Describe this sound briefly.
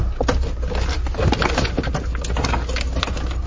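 Hands fitting a plastic OBD2 connector into its under-dash bracket: irregular plastic clicks, taps and rustling over a steady low hum.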